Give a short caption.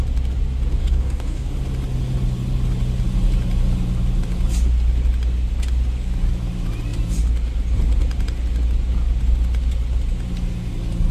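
Truck engine running under way, its pitch rising and falling several times as the revs change with the gears and the load.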